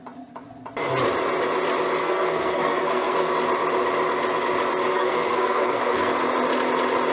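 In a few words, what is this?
milling machine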